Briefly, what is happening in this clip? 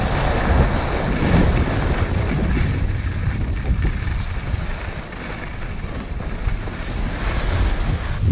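Wind buffeting the microphone of a skier's camera during a downhill run, over the scrape and hiss of skis on packed snow that swells with each turn.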